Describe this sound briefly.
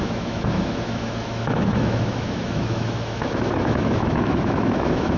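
Aerial fireworks shells bursting.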